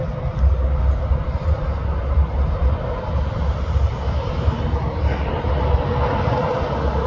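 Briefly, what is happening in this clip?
Volvo tipper truck with a multi-axle tipper trailer driving past.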